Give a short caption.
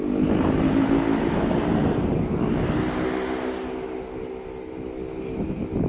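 Steady engine hum mixed with wind rumbling on the microphone.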